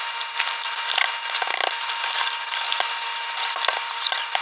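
Loose sheets of notebook paper being handled: faint, scattered rustles and crackles, with a few slightly louder crinkles spread through.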